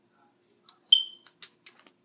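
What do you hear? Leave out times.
Wet sucking and lip smacks as fingers are licked clean.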